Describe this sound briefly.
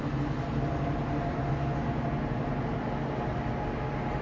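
Inside a moving aerial cable car gondola: a steady low mechanical hum and rumble from the cabin travelling along the line.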